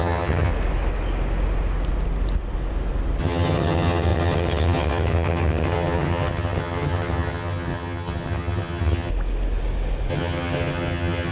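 Steady wind noise rumbling on the microphone, with small waves lapping in shallow sea water.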